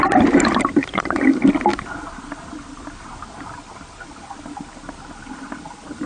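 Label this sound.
water splashing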